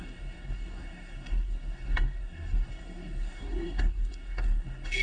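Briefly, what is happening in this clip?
Excavator's diesel engine and hydraulics running under load, with a steady low rumble and a held whine, as the bucket digs and dumps wet mud.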